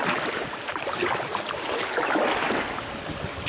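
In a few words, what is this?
kayak paddling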